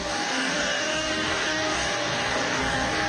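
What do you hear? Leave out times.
A small electric motor running steadily with a hum.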